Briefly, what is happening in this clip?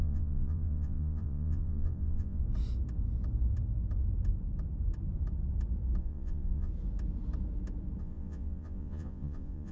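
Road and engine noise inside a moving vehicle's cabin.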